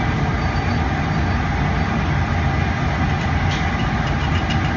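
Steady low rumble of a laboratory fume hood's airflow and exhaust fan. A few faint light ticks come in the last second and a half.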